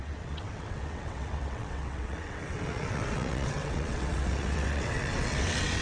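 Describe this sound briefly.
City traffic at a busy intersection.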